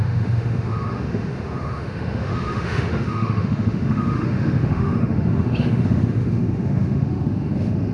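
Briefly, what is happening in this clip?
Motorcycle engine running steadily while riding, with road and wind noise.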